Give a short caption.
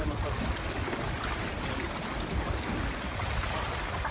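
Wind buffeting a phone microphone over sea water washing against shoreline rocks.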